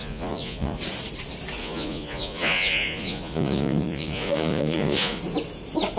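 Poultry pen sounds: short, high, falling bird chirps repeat throughout. Between about three and four and a half seconds in there is a louder stretch of rough rustling with low clucking and a few sharp knocks.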